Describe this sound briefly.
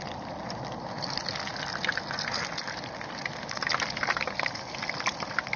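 Eggs frying in shallow oil in an aluminium mess tin on a gas stove.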